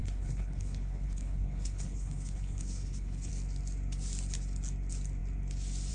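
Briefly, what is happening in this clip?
Tissue paper crinkling and rustling under gloved fingers as it is smoothed down onto a glued board.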